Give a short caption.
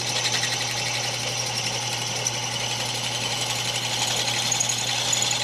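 Small benchtop drill press running with a steady motor hum while its bit reams out small bolt holes to enlarge them slightly.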